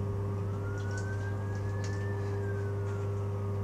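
Steady low background hum, with a faint high tone that rises slowly for about two seconds and falls back, like a distant siren's wail.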